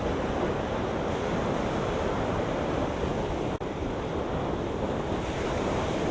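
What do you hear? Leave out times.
Sea surf washing onto the beach, with wind buffeting the microphone.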